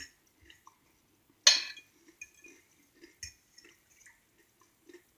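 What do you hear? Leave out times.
A metal fork clinking and scraping on a plate while food is eaten, with close chewing and mouth sounds between the strokes.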